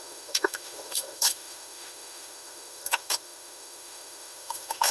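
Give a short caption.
Clear plastic cling wrap crinkling and crackling in short, scattered bursts with long quiet gaps between, as a fresh piece is pulled from its box and laid over a sheet of paper.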